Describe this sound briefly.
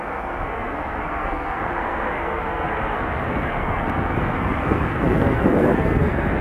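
Jet engines of a Boeing 737-800 rolling out on the runway after landing, a steady roar that grows much louder as the airliner comes closer.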